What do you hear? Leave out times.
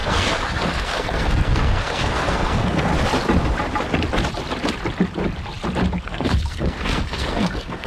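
Wind buffeting the microphone over water rushing and splashing along the hull of a Puddle Duck Racer sailboat under way.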